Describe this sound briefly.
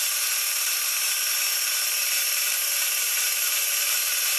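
Milling machine face mill cutting across a half-inch steel plate to face it off.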